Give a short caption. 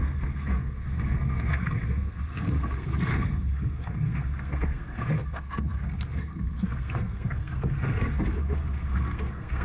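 Water rushing and splashing around a surf kayak being paddled through breaking waves, with a heavy, steady rumble of wind buffeting the kayak-mounted camera's microphone.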